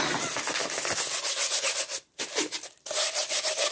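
Rolled diamond painting canvas being handled and unrolled: quick, scratchy rustling and rubbing of the stiff rolled canvas in the hands, broken by two brief pauses a little past halfway.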